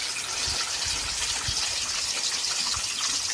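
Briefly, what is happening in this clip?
Small wader fish deep-frying in hot oil in a wok: a steady sizzle, the sound of fish that are still cooking, with a few soft knocks.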